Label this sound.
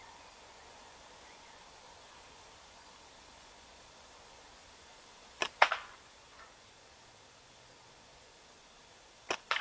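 slingshot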